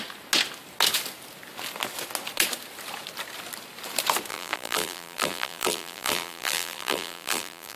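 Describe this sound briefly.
Knife blade working dead spruce branches.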